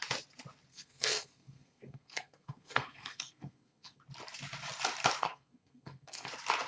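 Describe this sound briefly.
Foil hockey card packs handled, crinkled and torn open by hand, in irregular crackling bursts with short pauses between them.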